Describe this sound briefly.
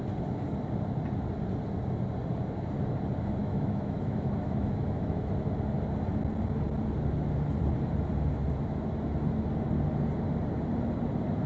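Transjakarta bus in motion heard from inside the cabin: steady engine drone and road rumble.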